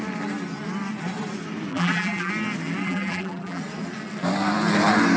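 Motocross motorcycle engines running and revving on the track, their pitch wavering up and down. About four and a half seconds in, a pack of bikes gets suddenly louder and keeps getting louder as it approaches.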